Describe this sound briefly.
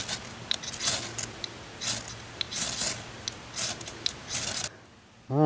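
Ferro rod struck repeatedly with a scraper over birch-bark and old man's beard tinder.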